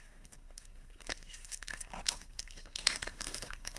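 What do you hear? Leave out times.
Sealed lid of a McDonald's ranch dipping-sauce cup being crinkled and peeled back by hand: a close run of crackles and small tearing sounds.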